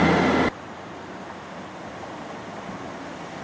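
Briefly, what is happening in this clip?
Northern Class 158 diesel multiple unit running along the platform, its engine a steady set of tones.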